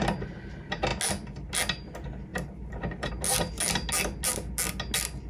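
Hand ratchet with a socket on a sight pusher's drive screw: sharp metallic clicks, a few scattered at first, then a quicker run of about four ratchet clicks a second in the second half.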